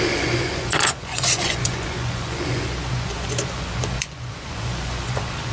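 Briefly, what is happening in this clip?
Small clicks and taps of a compact camera and small hand tools being handled and set down on a stainless-steel work surface.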